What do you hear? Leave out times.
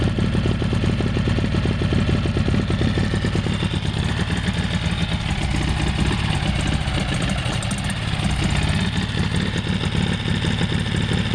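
Tohatsu 6 hp four-stroke outboard motor running steadily with its lower unit in a tub of water.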